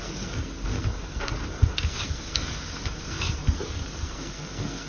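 Scattered light clicks and knocks of kitchen utensils, over a faint steady hiss like food sizzling in a pan.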